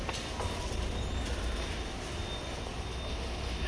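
Escalator running: a steady low mechanical rumble and hum, with a few faint clicks in the first second.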